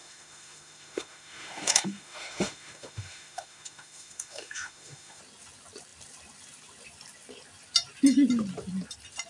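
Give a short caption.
Eating sounds at a table: chopsticks clicking against a plate, and noodles being slurped and chewed, in scattered short clicks and rustles.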